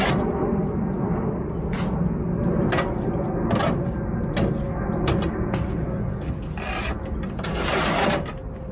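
A metal hand scoop digging into and scraping compost in a plastic wheelbarrow: a run of irregular scrapes and knocks, with two longer scrapes near the end.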